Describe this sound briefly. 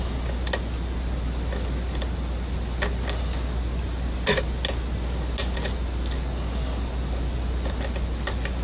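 Irregular sharp metallic clicks of a thin Peterson Gem hook pick working the pin stacks of a brass half Euro cylinder under tension, some clicks louder than others.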